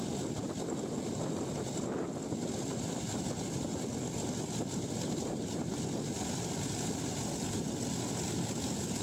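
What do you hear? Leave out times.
Satnam 650 tractor-mounted mini combine harvester running while cutting wheat: the tractor engine and harvesting machinery make a loud, steady, unbroken drone.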